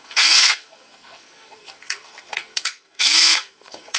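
DeWalt DCD780M2 18 V cordless drill/driver triggered twice in short bursts, its motor whirring briefly up to speed and winding straight back down each time, about three seconds apart. A few light clicks of handling come between the two runs.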